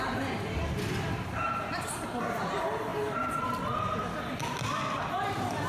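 People's voices in a large, echoing indoor hall, with one sharp knock a little before the end.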